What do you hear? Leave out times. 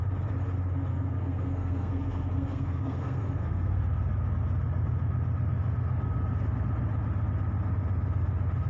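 Harbour launch's engine running with a steady low drone.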